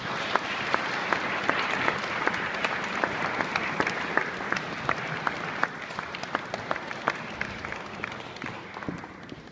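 Audience applauding, breaking out all at once and holding steady, then thinning and fading over the last few seconds.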